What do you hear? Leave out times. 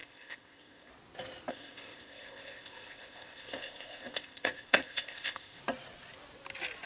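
Wet squelching and sharp smacks of hands working seasoning and a tomato marinade into raw quail in a steel bowl.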